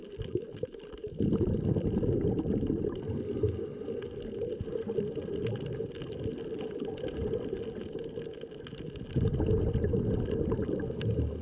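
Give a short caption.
Muffled underwater water noise.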